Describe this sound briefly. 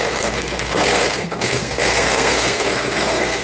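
Rustling with a few sharp knocks and clatters, as things are handled and moved close to the phone's microphone.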